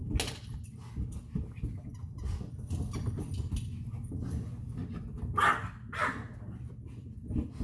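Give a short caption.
Dog barking a few short times.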